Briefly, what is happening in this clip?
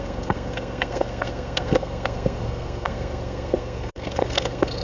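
Scattered light clicks and small knocks from small metal and plastic parts and hose fittings being handled, irregular and sparse.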